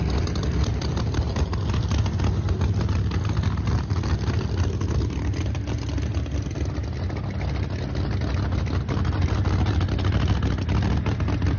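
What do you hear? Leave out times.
Drag race car engines running at the starting line, a loud, steady, deep rumble.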